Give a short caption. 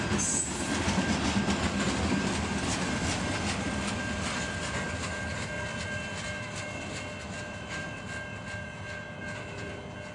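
Freight cars rolling past on the rails.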